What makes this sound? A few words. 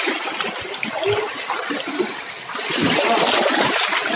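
water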